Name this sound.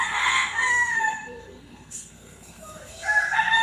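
rooster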